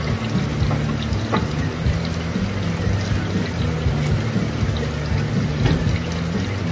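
Steady sizzling and bubbling of beef simmering in sauce in a cast iron skillet and broccoli frying on a Blackstone griddle, with a few light metal spatula taps.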